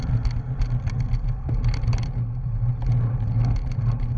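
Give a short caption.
Steady wind rush and road rumble from a racing bicycle riding in a bunch, heard through a bike-mounted camera's microphone, with scattered small knocks and rattles.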